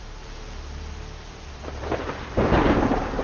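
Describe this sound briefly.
Heavy rain in a storm, over a low steady rumble.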